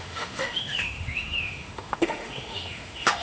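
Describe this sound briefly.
A metal ladle clinks several times against steel bowls and plates while cooked chickpeas are scooped and served.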